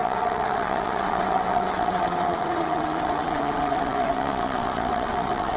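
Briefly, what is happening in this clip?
Holder A55 tractor's diesel engine running steadily while it drives a Röll Compact double rotary mulcher cutting grass.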